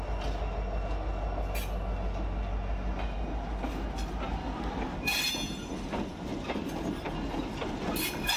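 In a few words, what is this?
freight train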